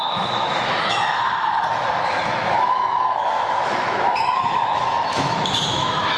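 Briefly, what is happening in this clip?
A volleyball rally in an echoing sports hall: the ball struck and bouncing again and again, with shoe squeaks and a steady run of held, repeating calls or chanting over it.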